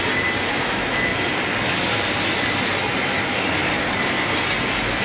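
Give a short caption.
Workshop machinery running with a steady, loud hiss and a faint high whine that steps in pitch a few times.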